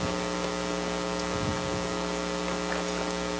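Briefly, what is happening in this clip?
Steady electrical mains hum, several even tones held unchanged.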